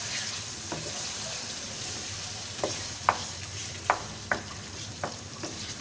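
Chicken, tomato and spice masala sizzling in a non-stick wok as it is stirred, a steady frying hiss. A spatula clicks against the pan about seven times, mostly in the second half.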